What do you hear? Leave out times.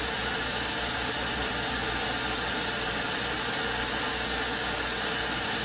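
Harley-Davidson trike reverse motor running on the bench, its Bendix gear thrown out and spinning slowly.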